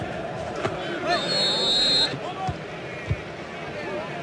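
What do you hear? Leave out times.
Football stadium crowd noise, a steady mass of voices with some chanting.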